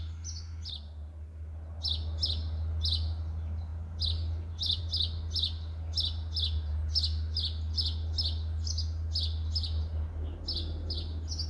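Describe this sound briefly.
Small songbirds chirping.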